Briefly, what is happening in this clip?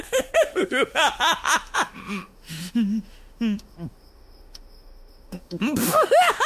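A man laughing heartily in quick repeated bursts.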